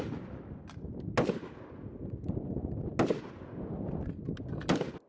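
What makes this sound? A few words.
rifle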